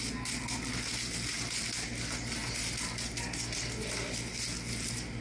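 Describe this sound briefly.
Thin plastic garbage-bag sheeting rustling and crinkling as hands handle and smooth it over a bamboo kite frame, with a few sharper taps, over a steady low hum.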